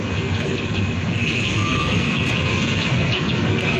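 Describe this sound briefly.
Chicks peeping.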